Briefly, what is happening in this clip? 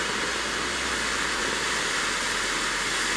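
Weco Dominator ground fountain (a 95 g firework volcano) burning: the steady rushing hiss of its spark jet.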